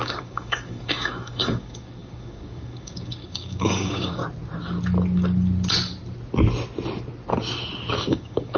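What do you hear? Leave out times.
Close-up wet chewing of a soft, stretchy orange sweet.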